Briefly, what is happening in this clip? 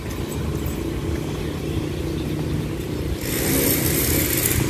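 Low, steady rumble of a diesel train engine as the train pulls away from the platform.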